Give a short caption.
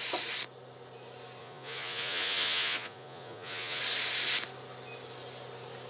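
MIG welder arc hissing and crackling as a bead is run while welding a new pintle hitch onto a trailer drawbar.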